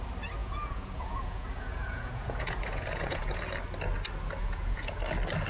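A cat licking and pawing at a plastic feeding tray, a flurry of small clicks and scrapes starting about halfway in.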